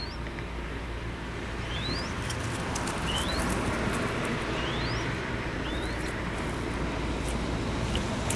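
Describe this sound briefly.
Steady low rumble and hum of background noise, picked up by a nest webcam's microphone.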